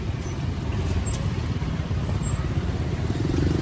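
Road traffic close by: a steady low rumble of vehicle engines, with one engine's note getting louder near the end.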